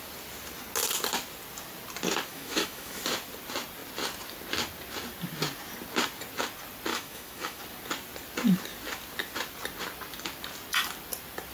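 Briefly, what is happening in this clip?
Crunching and chewing of a mouthful of Pocky chocolate-coated biscuit sticks: irregular crisp crunches.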